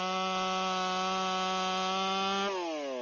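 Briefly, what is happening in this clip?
Pipe-ported Stihl 026 two-stroke chainsaw with an Ironhorse expansion-chamber pipe, running flat out while cutting through a ginkgo log, holding a steady high pitch through each cut.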